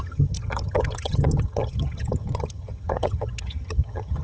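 Jet ski being slid off its trailer into the water: an uneven low rumble with irregular knocks and clunks, and some water sloshing.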